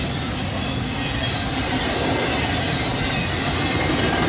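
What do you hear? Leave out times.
Intermodal freight cars (double-stack well cars and trailers on flatcars) rolling past close by, with steady wheel-and-rail noise and the clickety-clack of wheels over rail joints.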